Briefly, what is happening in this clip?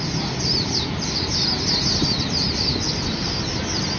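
Caged Swinhoe's white-eyes singing, a dense run of fast, high twittering from several birds.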